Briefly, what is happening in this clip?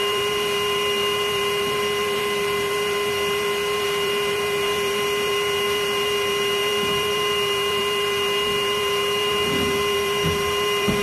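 Bee vacuum motor running with a steady, even hum.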